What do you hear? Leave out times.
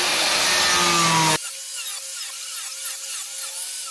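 Hand-held electric angle grinder with a sanding disc sanding carved hardwood, its motor whine rising and falling as the disc is pressed and eased.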